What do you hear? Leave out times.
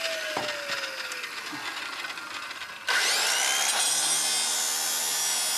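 Electric angle grinder spinning down with a long, steadily falling whine.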